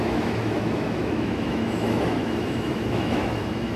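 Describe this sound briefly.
R160A subway train pulling into an underground station and running alongside the platform, a loud steady rumble of wheels on rail with a low hum.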